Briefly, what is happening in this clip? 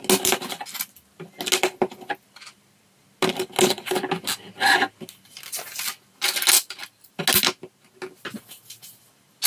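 LEGO bricks being picked from a loose pile and pressed onto a baseplate: irregular plastic clicks and rattles, with a few longer rattling stretches.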